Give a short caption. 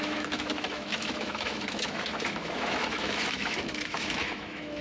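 Excavator engine running steadily with a hydraulic whine that rises and falls, heard from inside the cab, as the bucket grabs and drags broken house lumber, the wood cracking, splintering and clattering many times.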